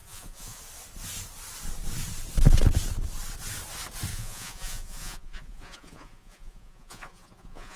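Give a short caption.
SeaDek EVA foam deck pads and their paper backing rubbing, rustling and scraping as they are laid out and pressed into place on a fiberglass boat deck.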